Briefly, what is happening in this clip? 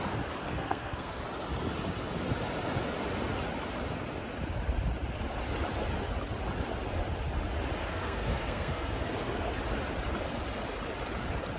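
Small waves lapping and washing up over shallow sand and against the rocks of a jetty, with wind buffeting the microphone in a low, uneven rumble.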